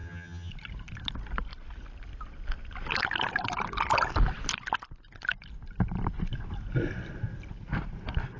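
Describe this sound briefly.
Muffled water sound from a camera held underwater while snorkelling: water sloshing and gurgling around the housing, with frequent small clicks and knocks.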